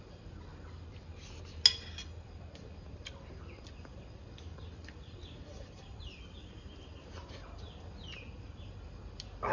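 Birds calling with short, falling high chirps through the middle, and one sharp clink of a spoon against a ceramic plate about one and a half seconds in. A brief, louder burst of noise comes just before the end.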